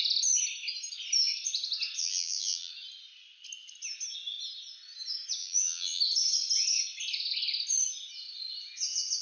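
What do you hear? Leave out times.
Birds chirping and singing.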